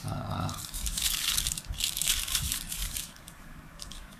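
Thin plastic packaging bags crinkling and rustling as a USB cable and a phone charger are pulled out of them by hand. The crackling is busiest in the middle and dies down near the end.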